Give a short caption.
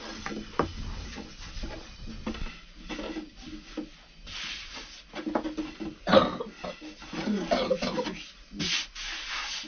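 Long thin wooden rolling pin rolling out thin flatbread dough on a floured wooden board: repeated rubbing strokes with light knocks of wood on wood.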